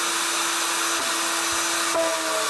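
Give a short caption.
Bosch plunge router running steadily at full speed, its bit cutting into wood flooring.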